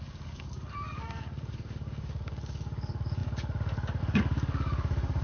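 Small motorcycle engine idling with a fast, even putter that grows somewhat louder partway through; a single sharp click about four seconds in.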